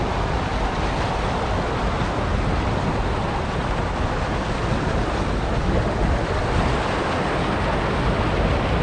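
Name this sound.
water slide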